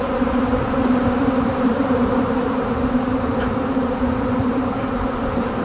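Honeybee swarm buzzing: a steady hum from thousands of bees in flight around the swarm cluster as it settles onto the branch where it has just been caught.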